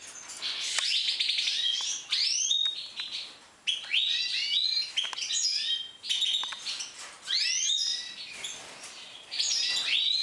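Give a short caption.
Many caged finches, large 'major' European goldfinches among them, chirping and twittering in quick overlapping high calls.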